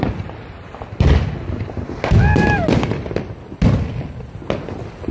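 Fireworks and firecrackers going off: a series of sharp bangs at irregular intervals, roughly one a second, the loudest around the middle.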